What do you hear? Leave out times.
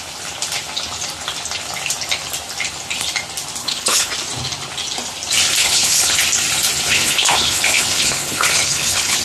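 Marinated koduva (Asian sea bass) pieces deep-frying in hot oil in a steel kadai.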